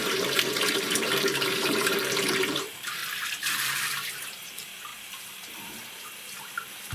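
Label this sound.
running water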